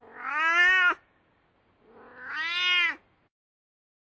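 A cat meowing twice: two drawn-out meows of about a second each, the second starting about two seconds after the first.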